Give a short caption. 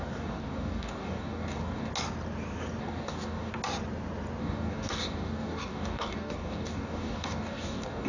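Utensils clicking against dishes while eating.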